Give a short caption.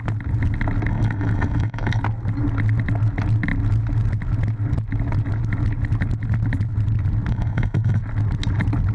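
Steady, muffled rumble and rattle of a camera riding on a cyclocross bike moving fast over rough dirt, leaves and grass, with frequent short knocks from bumps in the ground.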